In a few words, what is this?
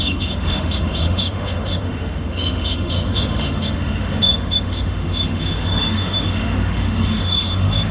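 motorcycle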